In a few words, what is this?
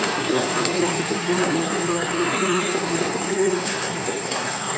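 ambient noise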